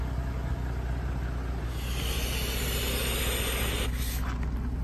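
Compressed air hissing from a Kracken tire-inflation hose fitting for about two seconds as the hose is pushed onto its quick-connect port, cutting off abruptly, then a short click as the coupling seats. A steady low hum of the idling vehicle runs underneath.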